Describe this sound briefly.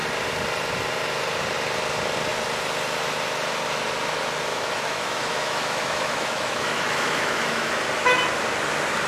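Rain and traffic on a flooded street.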